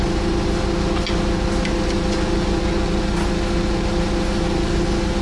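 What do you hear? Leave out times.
A machine's engine running steadily at constant speed.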